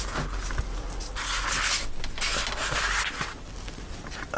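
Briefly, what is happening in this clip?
A plastic model-kit sprue clicking and rattling as it is handled, lifted and set back down on a cutting mat: a string of sharp, irregular clicks and light knocks.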